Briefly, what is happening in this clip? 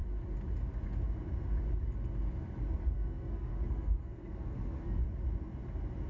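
Cabin noise of a Boeing 737-800 taxiing: a steady low rumble from its CFM56 engines at taxi power and the airframe rolling over the taxiway, with faint steady whine tones on top.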